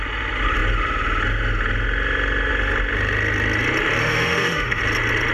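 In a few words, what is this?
motorcycle engine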